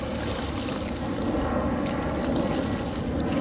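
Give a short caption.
Choppy bay water splashing and lapping against a plastic kayak's hull, with wind buffeting the microphone as a steady low rumble.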